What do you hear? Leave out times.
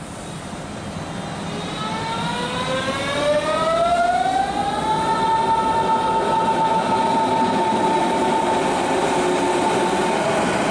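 Berlin S-Bahn electric train's traction motor whine over the rumble of the cars.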